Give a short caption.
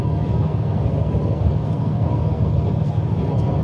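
Diesel railcar heard from inside the cabin while running at speed: a steady rumble of engine and wheels on the rails, with a faint steady whine above it.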